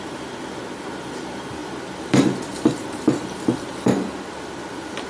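Rolling pin knocking against a round rolling board as dough is rolled out: about five sharp knocks, roughly half a second apart, starting a little over two seconds in.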